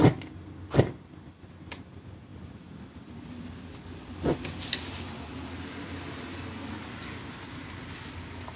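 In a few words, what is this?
alcohol stove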